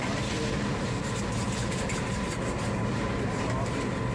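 Steady low rumble of a busy restaurant's room noise, with light clinks and clatter of dishes and utensils scattered through it.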